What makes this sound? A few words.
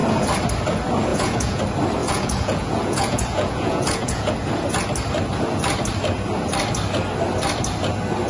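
bag making machine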